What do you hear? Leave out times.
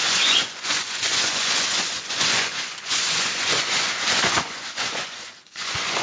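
Tissue paper rustling and crinkling as sheets are pulled apart, shaken out and stuffed into a paper gift bag. It comes in long bursts with a few brief pauses.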